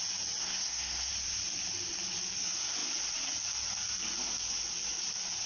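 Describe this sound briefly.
Chopped banana flower, squeezed of its soaking water, sizzling in hot oil with onions in a kadai.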